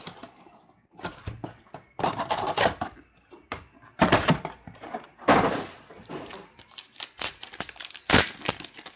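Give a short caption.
Trading-card pack wrappers of 2014 Panini Prestige football being torn open and crinkled by hand, with cards handled and set down. Irregular bursts of crackling and tearing come and go throughout.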